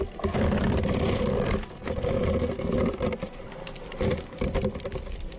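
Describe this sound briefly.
Underwater sound of a diver moving with a pole spear.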